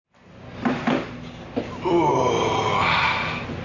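Close handling noise of a camera being set up: a few sharp knocks and rustles about a second in. Then a man's wordless voice sound in a small room, just before he starts talking.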